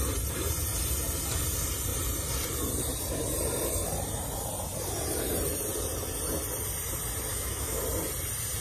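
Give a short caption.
Brazing torch flame hissing steadily as a copper refrigerant line joint is brazed.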